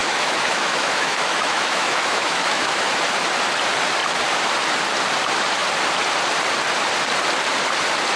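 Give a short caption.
Steady rain falling: an even hiss with fine patter of drops, unchanging throughout.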